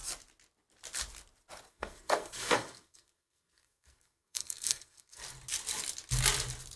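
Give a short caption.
Cardboard trading-card boxes being handled and 2023 Panini Phoenix Football foil packs being torn open.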